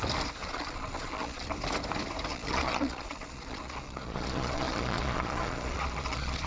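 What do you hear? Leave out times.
Mountain bike riding down a dirt trail: tyre roar, rattling and knocks from the bike, and wind on the microphone.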